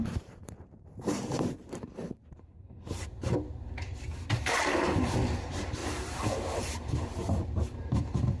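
Irregular rubbing, scraping and knocking of handling noise as someone crawls in under a bathroom vanity cabinet, the camera brushing and bumping against the cabinet.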